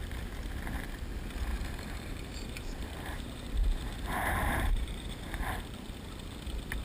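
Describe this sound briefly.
Wind rumbling on the microphone.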